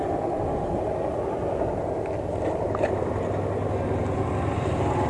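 Passing highway traffic: a steady rumble of vehicles going by, with a low drone building over the second half as a heavy vehicle comes closer.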